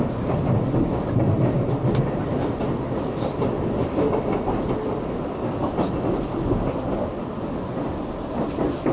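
Keisei Skyliner train running, heard from inside the passenger cabin: a steady low rumble with scattered clicks of the wheels over rail joints and points.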